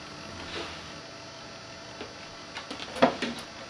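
Low steady room tone, broken by two brief clicks or handling knocks a little after three seconds in.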